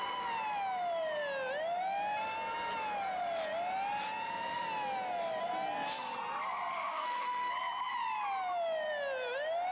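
Several police car sirens wailing together, each rising and falling in pitch every couple of seconds and overlapping out of step, as the cruisers approach.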